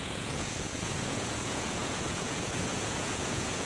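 Crackling fountain firework (cocktail fountain) burning: a steady, dense spray of hiss with fine crackling throughout.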